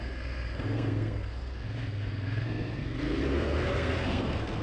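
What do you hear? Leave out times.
Yamaha Ténéré 700's parallel-twin engine running under way on a dirt track, the revs rising and falling as the throttle is worked, with wind noise and occasional knocks over the bumpy surface.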